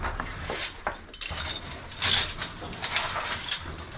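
Caving gear clinking and scraping against rock, with shuffling and rubbing of clothing and gloves, as cavers climb down a tight crevice. The noises come unevenly, loudest about halfway through.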